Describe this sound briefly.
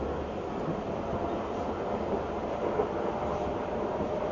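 Singapore MRT train heard from inside the carriage.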